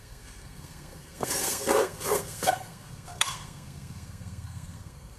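Three or four short scraping, rustling noises in quick succession about a second in, then a single sharp click a second later, over a low steady hum.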